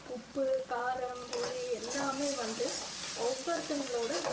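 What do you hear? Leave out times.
A spatula stirring and scraping onions, chillies and chicken around a metal wok, with the oil sizzling underneath. The scraping comes in repeated uneven strokes that sometimes give a short wavering squeak.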